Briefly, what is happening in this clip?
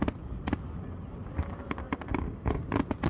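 Fireworks display going off without pause.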